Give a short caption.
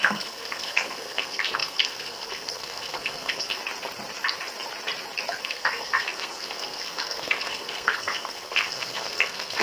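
Battered ripe nendran banana halves deep-frying in hot oil.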